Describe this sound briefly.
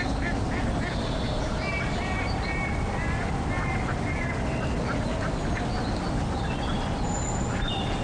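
Ducks quacking in short runs.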